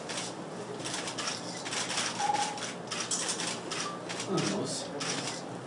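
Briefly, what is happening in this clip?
Camera shutters clicking many times in irregular runs, over faint murmuring voices.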